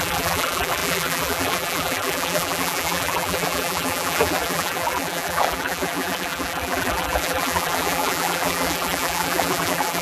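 Stream water rushing and splashing over rocks at a small waterfall, a steady rush, with a couple of small knocks near the middle.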